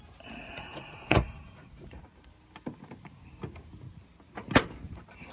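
Plastic clips of a 2020 Nissan Maxima's front bumper cover snapping loose as the cover is pulled away from the fender, with two sharp snaps, about a second in and again near the end, and light plastic clicking and rubbing between them.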